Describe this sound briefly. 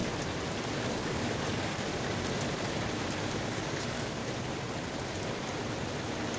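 Steady summer rain falling on garden foliage and wet paving: a constant even hiss with faint scattered drop ticks.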